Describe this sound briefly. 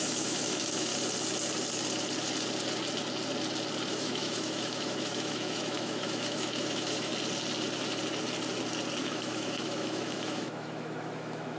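Salmon fillet and lemon slices sizzling as they pan-fry in hot oil, with a few sharp pops of spattering fat.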